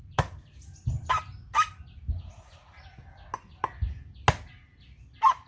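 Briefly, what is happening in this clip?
A cleaver chopping into the husk of a green coconut.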